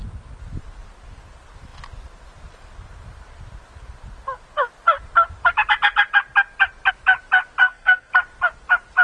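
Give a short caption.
Turkey mouth call worked by a hunter to imitate a hen.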